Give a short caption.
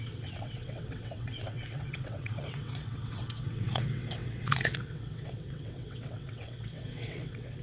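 Wallaby biting and chewing kernels off a corn cob held in a hand.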